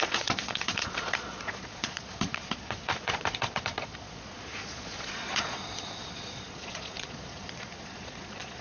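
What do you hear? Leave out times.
Clinks, taps and knocks of camp cooking gear being handled while breakfast is prepared.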